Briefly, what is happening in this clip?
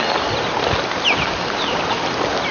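Many small birds chirping and twittering in short, quick calls throughout, over a steady outdoor hiss, with a few soft knocks.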